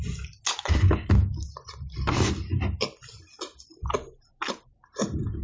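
Close-miked chewing of a mouthful of pide flatbread: an irregular run of soft mouth clicks and smacks with short pauses.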